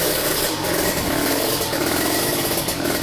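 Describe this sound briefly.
Kawasaki Ninja 150 two-stroke single-cylinder engine running as the bike pulls away, the revs rising and falling several times with the throttle. The engine's piston is said to be worn loose.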